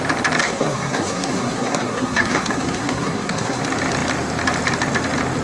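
Sequoia spinning wheel running under the treadle as yarn is spun: a faint, steady whir of the flyer with light, irregular mechanical clicking and ticking several times a second.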